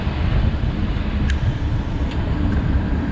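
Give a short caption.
Steady city street traffic heard from a moving bicycle: a continuous low rumble of passing cars.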